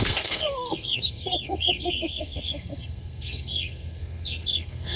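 A few loud knocks from the phone being handled at the start, then a busy run of quick, falling chirps from purple martins, with a hen clucking rapidly beneath them for a second or two.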